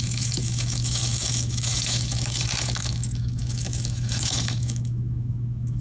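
Metal and glass costume jewelry clinking and rustling as a hand sorts through a pile of chains and beads, with a few sharper clinks; it dies down near the end.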